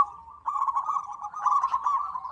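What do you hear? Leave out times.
Several zebra doves cooing at once, their rapid staccato coos overlapping into a near-continuous chorus.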